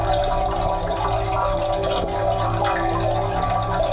Al Quoz - Dubai - United Arab Emirates - Fountain in the Court Yard (contact Microphone)
Small fountain in the middle of the complex known as the "Court Yard". Recorded using a Zoom H4 and Cold Gold contact microphone. "Tracing The Chora" was a sound walk around the industrial zone of mid-Dubai.